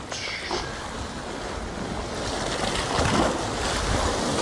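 Sea waves surging and washing against shoreline rocks, swelling louder about two seconds in, with wind rumbling on the microphone.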